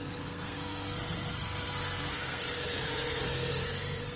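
Turbocharged Toyota Camry's engine idling steadily, running a little hot after a hard run.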